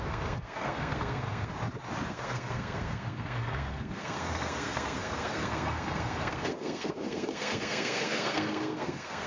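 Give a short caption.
Gasoline lawn mower engine running steadily while cutting overgrown grass.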